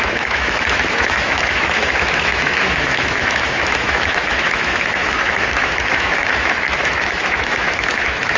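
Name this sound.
applause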